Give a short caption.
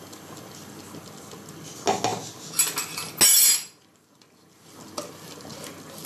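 A spatula scraping thick chocolate cake batter out of a mixing bowl into a bundt pan, with utensil-on-bowl clinks and knocks.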